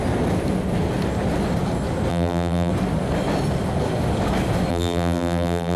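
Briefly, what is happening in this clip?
Inside an MBTA Red Line subway car in motion: the steady, even rumble of the car running on the rails.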